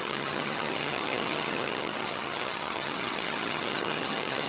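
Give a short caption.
Small sea waves breaking and washing over a pebble beach in a steady surf wash, with a few brief faint high calls in the background.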